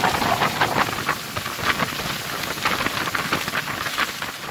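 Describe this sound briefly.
Rushing wind-and-water noise aboard a moving motorboat: a dense hiss with many short crackles like spray and splashing.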